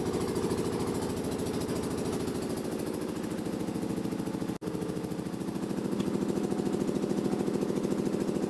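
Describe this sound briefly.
Small stationary engine running steadily with an even mechanical drone, broken by two brief dips.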